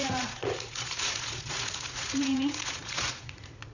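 Plastic packaging crinkling and rustling in quick, irregular crackles as items are pulled out of a gift box and unwrapped.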